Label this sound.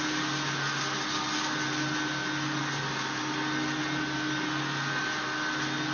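vacuum cleaner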